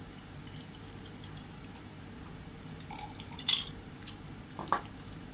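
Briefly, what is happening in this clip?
Tableware clinking as a ladle and chopsticks knock against the hot-pot pan and a ceramic bowl.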